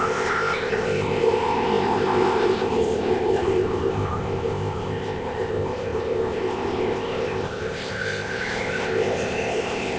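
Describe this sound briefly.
600 micro sprint race cars running at full racing speed, their 600cc motorcycle engines revving high. Several engines overlap, each rising and falling in pitch again and again as the cars accelerate and lift around the laps.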